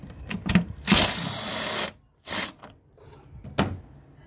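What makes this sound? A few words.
power drill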